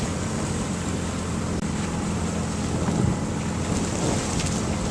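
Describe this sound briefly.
A boat's engine running at a steady, even drone, under the rush of water along the hull and wind buffeting the microphone.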